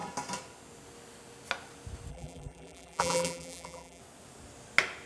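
Stainless steel mixing bowl knocking and clinking against the cutting board and a handheld apple slicer-corer as an apple is pressed down through the slicer's blades: a few separate knocks, the loudest about two and a half seconds in with a short metallic ring, and a sharp click near the end.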